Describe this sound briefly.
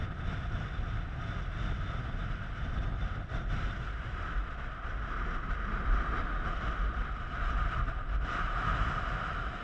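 Strong wind buffeting the microphone, a steady low rumble, with a fainter steady hum above it that swells and fades.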